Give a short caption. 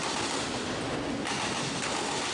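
Autorack freight cars rolling past: a steady, loud rumble of steel wheels on rail, with repeated sharp clicks as the wheels cross rail joints.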